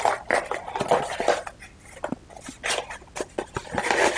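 Cardboard packaging being handled and unfolded by hand: scattered light taps and scrapes, with a longer stretch of rustling near the end.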